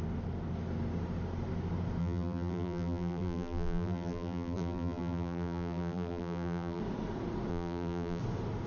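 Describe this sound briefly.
A car driving steadily along a road, heard from inside: an even, low engine and tyre drone with no sharp changes.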